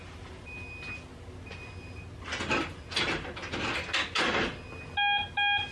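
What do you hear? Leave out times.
Hospital equipment beeping.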